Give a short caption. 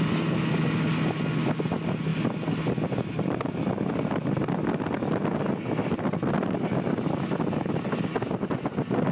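Mercury 650 two-stroke outboard motor running steadily at speed, mixed with wind buffeting the microphone and rushing water from the wake.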